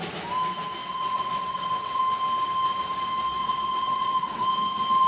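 Darjeeling Himalayan Railway steam locomotive's whistle sounding one long, steady high note from about half a second in. It breaks briefly near the end, then sounds on over the hiss of steam.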